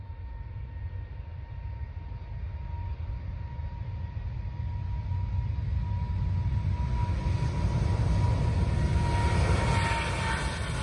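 Boeing 777-300ER's twin GE90 turbofans at take-off thrust during the take-off roll, a deep rumble under a thin steady whine, growing louder as the airliner comes closer. It is loudest about nine seconds in as it passes, when the whine fades out and a broader hiss takes over.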